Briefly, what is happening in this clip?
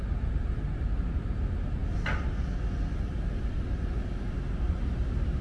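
Steady low rumble of the ferry Salvia Maru heard from its deck.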